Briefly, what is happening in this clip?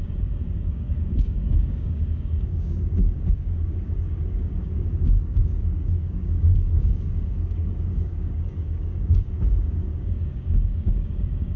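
Steady low road rumble inside the cabin of a 2007 Mazda 3 driving slowly over a residential street, with a few faint knocks.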